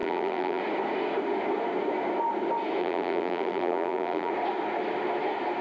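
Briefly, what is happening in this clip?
Cambio 26-inch ring debarker running, its spiked feed rolls drawing logs through amid the sawmill's machinery: a loud, steady mechanical din with no distinct knocks.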